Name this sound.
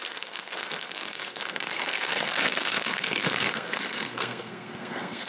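crinkling material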